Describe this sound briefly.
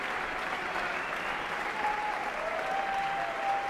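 Concert hall audience applauding steadily, with scattered shouts and cheers through the clapping.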